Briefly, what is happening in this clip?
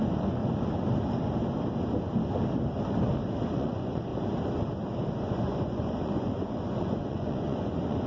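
Steady drone of road and engine noise inside a semi-truck cab cruising at highway speed.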